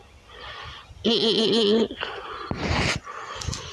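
A goat bleating once, a quavering call a little under a second long, about a second in. A sharp click follows a little later.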